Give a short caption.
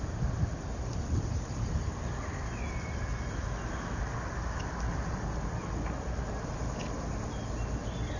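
A steady, high-pitched insect chorus trilling without a break, with the low rumble of distant diesel locomotives running slowly underneath.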